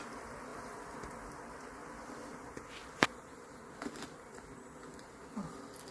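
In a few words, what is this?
honeybee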